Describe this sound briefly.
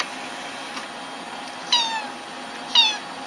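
A cat meowing.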